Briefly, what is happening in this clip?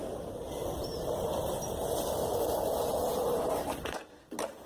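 Skateboard wheels rolling steadily over rough concrete.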